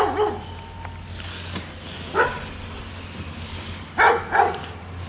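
A dog barking a few short times, two barks in quick succession about four seconds in, over a low steady hum.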